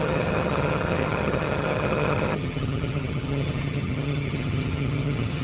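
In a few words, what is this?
tractor engine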